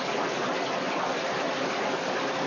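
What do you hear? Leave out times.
Whirlpool bath with its bubble jets switched on: water churning and bubbling, loud and steady, with a faint steady motor hum underneath.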